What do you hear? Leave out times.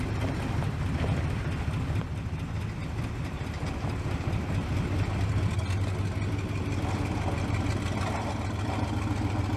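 Off-road vehicle engines running at low revs, a steady low rumble.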